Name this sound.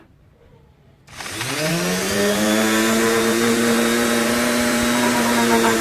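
rotary tool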